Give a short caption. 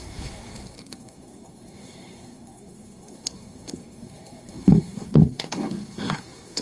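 Handling noises of wiring being worked on: small clicks, taps and rustles of wire crimp connectors and a plastic detector housing being handled, and small parts being set down.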